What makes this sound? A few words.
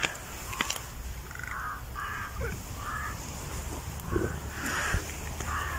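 bird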